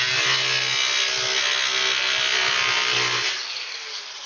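Corded angle grinder with a cutoff disc running loudly, cutting diamond plate aluminum. About three and a half seconds in it is let off and winds down, its whine falling in pitch.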